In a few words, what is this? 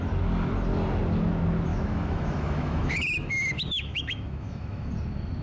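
thrush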